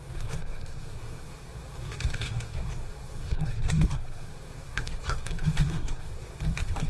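Typing on a computer keyboard, in several short runs of keystrokes with pauses between them, as an email address is entered.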